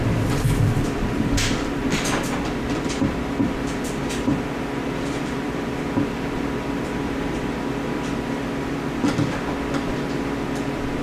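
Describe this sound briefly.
Scattered clicks and knocks of tools and metal parts being handled on a steel workbench, over a steady hum.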